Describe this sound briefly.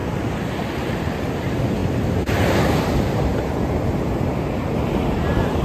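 Ocean surf breaking and washing up a sandy beach: a continuous rushing wash that swells several times as waves break.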